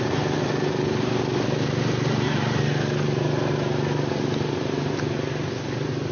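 A steady low hum of an engine or motor running, holding even pitch throughout.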